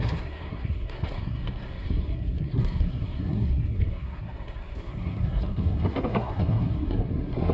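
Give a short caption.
Wind buffeting a GoPro camera's microphone at riding speed, over the rumble of a Canyon Torque mountain bike's tyres on dirt and wooden boardwalk planks. Repeated rattles and clacks come from the bike running over bumps and plank edges.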